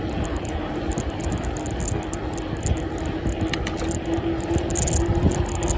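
Bicycle riding along a tarmac street: wind buffeting the microphone over the rumble of the tyres, with a steady whine throughout.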